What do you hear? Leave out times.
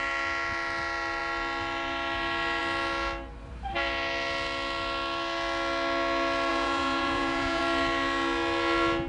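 Diesel freight locomotive multi-chime air horns, several in turn.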